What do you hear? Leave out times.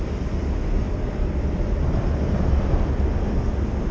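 Wind buffeting the microphone of a chest-mounted action camera on an electric moped, with low road rumble, growing steadily louder as the moped pulls away from a stop and picks up speed.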